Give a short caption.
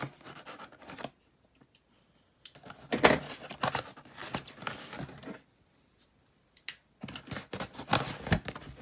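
Cardboard shipping box being handled and opened: irregular scraping, rustling and tearing, with two short pauses.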